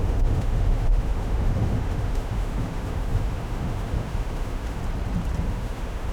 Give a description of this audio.
A thunderstorm with heavy rain that almost washed out my recording kit. Recorded with a Sound Devices Mix Pre 6 II and 2 Sennheisre MKH 8020s.